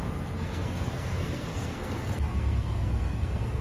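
Street traffic: a steady low rumble of car engines, which gets louder about halfway through.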